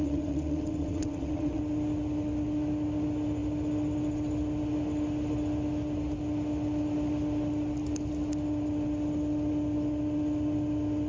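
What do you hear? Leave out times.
Hino Selega highway coach (QRG-RU1ASCA) idling while stopped, a steady low engine rumble with a constant mid-pitched hum over it.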